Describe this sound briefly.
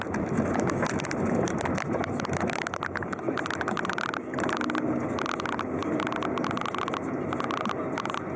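A car driving slowly along a street: steady engine and road noise with rapid crackling clicks.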